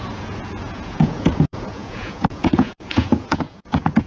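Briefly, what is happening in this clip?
Typing on a computer keyboard: irregular runs of sharp keystroke clicks.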